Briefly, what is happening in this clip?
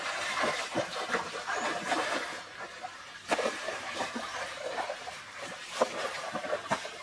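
Water splashing irregularly in a shallow stream as someone wades and scoops through it with a woven basket, over the steady rush of the flowing stream.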